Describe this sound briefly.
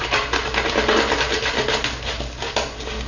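Boar-bristle shaving brush, heavily loaded with shave soap, swirled over the face to build lather. It makes soft wet brushing with a steady, irregular run of small clicks and crackles.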